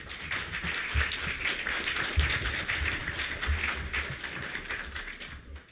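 Audience applauding, dying away shortly before the end, with a few dull thumps underneath.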